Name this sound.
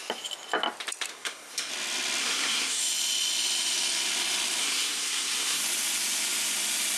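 cleaver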